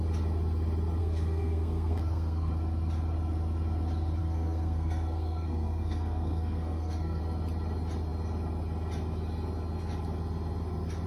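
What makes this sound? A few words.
hum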